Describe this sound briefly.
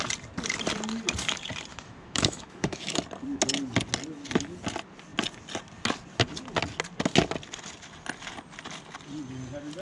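Small plastic and metal odds and ends clicking and rattling in a plastic storage tote as a gloved hand rummages through them, in quick, irregular clicks.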